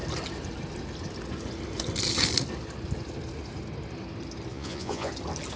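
Water being sprayed and splashed onto a car's windscreen and body, a steady wash of water with a louder burst of spray about two seconds in, over a faint steady hum.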